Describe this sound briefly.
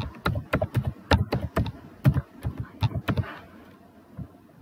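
Computer keyboard being typed on.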